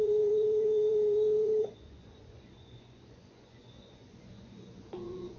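Telephone ringback tone of an outgoing call going unanswered: one steady tone held for nearly two seconds, then a short, lower beep near the end.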